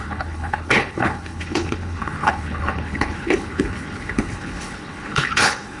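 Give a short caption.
Plastic food-storage containers being handled on a stone countertop, their lids pressed and snapped on.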